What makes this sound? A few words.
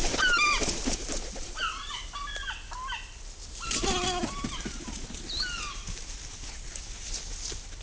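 gull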